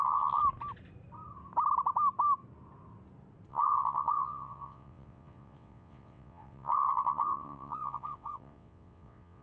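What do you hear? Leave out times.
Zebra dove (perkutut) singing.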